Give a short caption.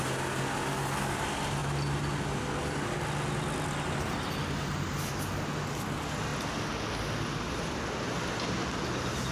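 Motor traffic.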